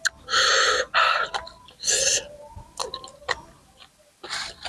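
Close-up chewing of crunchy raw green papaya salad and leaves: crunching about a second in, again around two seconds and near the end, with wet mouth clicks between.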